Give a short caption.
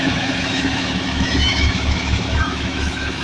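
Low, steady engine rumble under a constant outdoor background noise.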